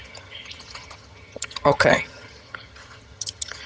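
A few faint, scattered keystrokes on a computer keyboard, with a small quick cluster near the end.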